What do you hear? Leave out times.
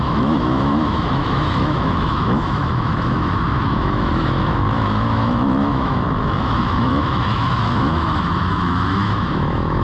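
Kawasaki KX450 single-cylinder four-stroke motocross engine racing, its pitch rising and falling again and again as the rider opens and closes the throttle through the turns and straights.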